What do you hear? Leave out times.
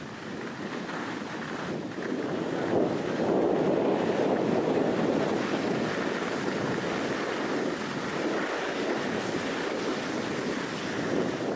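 Steady rushing noise of skiing downhill: wind buffeting the microphone and skis sliding over packed snow.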